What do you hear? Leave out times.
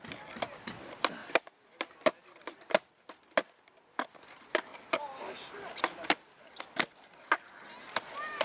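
Skateboard ollies done over and over on asphalt.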